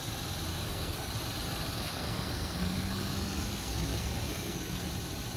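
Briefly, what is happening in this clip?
Car engines idling in a steady low rumble.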